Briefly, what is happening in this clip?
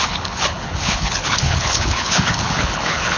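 Corgi running over dry grass: quick, irregular footfalls with a low rumble underneath.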